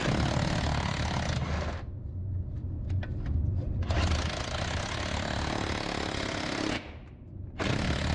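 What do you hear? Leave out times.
Impact wrench hammering in three long runs with short pauses, driving a starter mounting bolt into a Cummins N14 diesel's bell housing. The bolt is binding, and the mechanic suspects it is cross-threading.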